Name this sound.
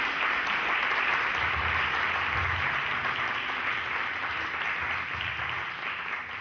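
applause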